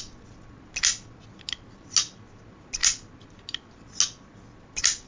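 Artisan Cutlery Mastiff folding knife being flicked open and shut repeatedly on its bearing pivot. It gives six sharp, loud snaps about a second apart, with a few fainter clicks between them.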